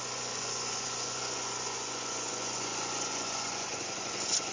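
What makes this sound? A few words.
dirt bike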